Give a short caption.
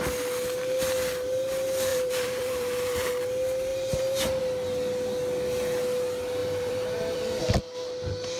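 Craftsman shop vac running with a steady motor whine and rush of air as it sucks up a spilled mess.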